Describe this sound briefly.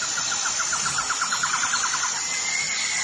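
Forest ambience.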